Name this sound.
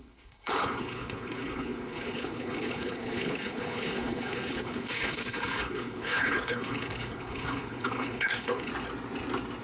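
drill press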